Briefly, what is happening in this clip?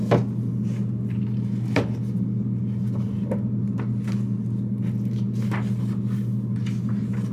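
Pages of a hardcover journal being leafed through: papery rustling and a few sharp taps and clicks.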